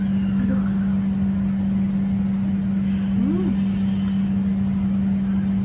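A steady low electrical or machine hum at one unchanging pitch, with a faint brief tone that rises and falls about three and a half seconds in.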